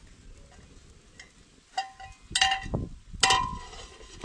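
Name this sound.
pot lid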